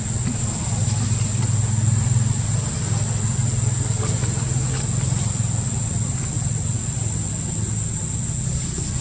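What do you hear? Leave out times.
Insects droning steadily on one high pitch over a low rumble, with a few brief knocks and clicks.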